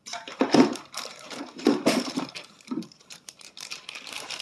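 Plastic packaging crinkling and rustling as a strap is unwrapped, with a heavier bump just under a second in.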